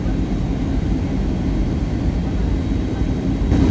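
Aircraft cabin noise on approach: a steady low drone of engines and rushing air. It turns suddenly louder and brighter near the end.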